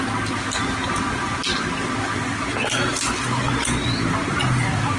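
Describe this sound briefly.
A person eating with their fingers: scattered small clicks and wet smacks at irregular intervals, over a steady low hum.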